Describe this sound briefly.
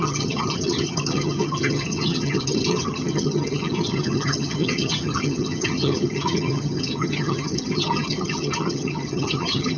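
A steady rushing noise, with faint, short, high-pitched cheeps from house finch nestlings begging to be fed.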